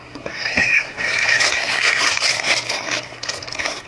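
A cat meowing, one drawn-out meow starting about half a second in, while a thin plastic bag crinkles as it is pulled off a small toy.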